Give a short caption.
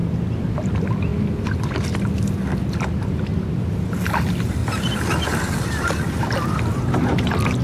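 A canoe on water.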